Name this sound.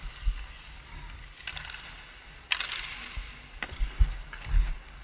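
ice skates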